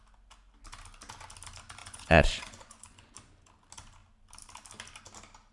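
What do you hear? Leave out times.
Typing on a computer keyboard: quick key clicks in irregular runs, broken by short pauses.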